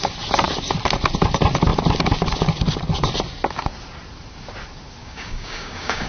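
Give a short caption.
Handling noise on a handheld camera.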